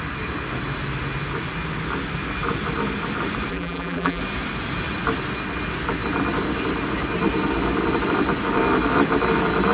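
ČD class 682 Pendolino electric train rolling slowly closer, with a few sharp clicks over its steady running noise. It grows gradually louder as it nears.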